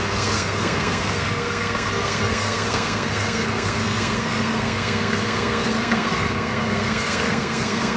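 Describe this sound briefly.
Heavy diesel engines of a Volvo crawler excavator and dump trucks running steadily under load while soil is dug and loaded.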